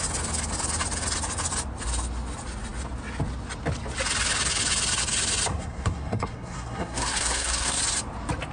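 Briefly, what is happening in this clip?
Stainless steel scrubber pad rubbing across the wet steel of a splitting maul head part, scrubbing off the rust and residue loosened by electrolysis.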